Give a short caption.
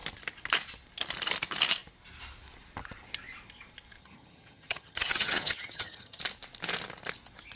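Bachmann electric model locomotive running around its track pulling a train of cars.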